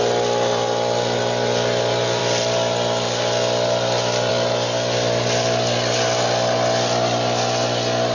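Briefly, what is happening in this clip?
Stihl backpack blower's engine running at high throttle, blasting air through its tube.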